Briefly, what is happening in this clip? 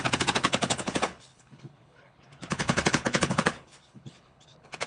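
Claw hammer driving nails into a wooden cage frame to pin wire mesh down.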